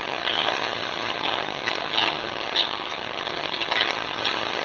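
Water splashing and lapping close by from a kayak's paddle strokes and small waves against the hull, with short irregular splashes every half second or so over a steady rush of water and wind noise.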